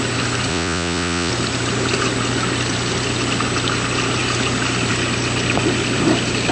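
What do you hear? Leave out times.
Steady rushing water noise with a constant low hum, picked up by a camera held underwater in a koi pond.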